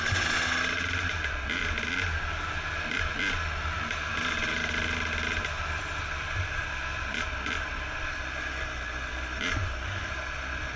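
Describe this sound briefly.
Dirt bike engine heard from the rider's own bike.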